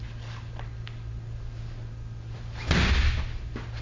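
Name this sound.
punching bag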